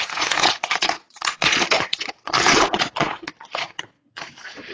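Foil wrapper of a 2014 Donruss baseball card pack being torn open and crinkled by hand: a run of irregular crackly rustles.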